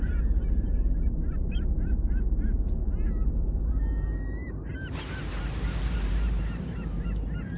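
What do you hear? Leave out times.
A flock of gulls calling, many harsh calls overlapping one another, over a steady low rumble of water at the camera.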